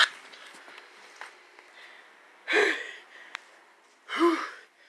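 Two short wordless vocal sounds from a person, about a second and a half apart, after a brief loud noise at the very start.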